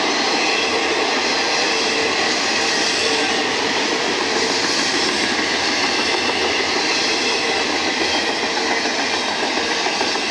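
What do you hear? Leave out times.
Double-stack intermodal container cars of a fast Union Pacific freight train rolling past, a loud, steady noise of steel wheels on rail.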